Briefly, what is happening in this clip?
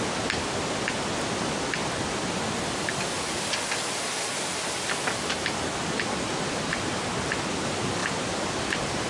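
A kitchen knife slicing vegetables on a wooden cutting board.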